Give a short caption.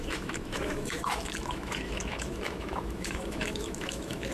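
A person chewing food close to the microphone: a steady run of short wet mouth clicks and smacks.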